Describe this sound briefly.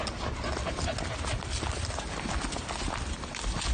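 Footsteps and scuffs on a gravelly dirt path during a walk with a leashed dog: irregular light clicks and crunches, with a low rumble underneath.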